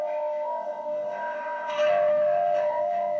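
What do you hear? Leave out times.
Chimes ringing: several sustained tones overlapping.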